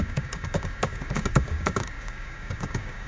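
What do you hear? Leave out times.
Typing on a computer keyboard.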